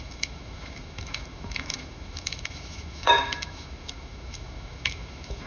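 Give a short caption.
Silicone spatula creaming softened butter in a glass mixing bowl: faint, irregular squishing and scraping against the glass.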